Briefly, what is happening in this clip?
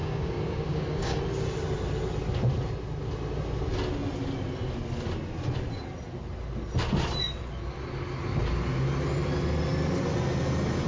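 DAF DB250LF double-decker bus's diesel engine worked hard under way, heard from the upper deck: its note climbs and drops several times as it accelerates and changes gear. A few sharp knocks come from the body now and then.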